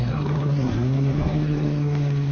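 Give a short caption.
Jet ski engine running under way over rushing water and wind.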